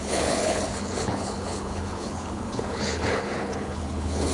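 A man breathing with effort while doing chair dips: soft breaths every second or two. A low steady hum sits underneath.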